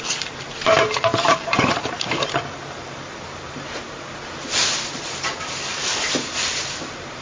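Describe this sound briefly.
Camera on a tripod being handled and set down on a cluttered table: a run of clicks and knocks with one sharp knock.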